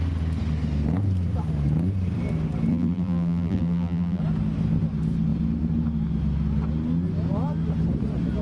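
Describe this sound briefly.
Rallycross saloon cars racing past: engines revving and accelerating, rising and falling in pitch.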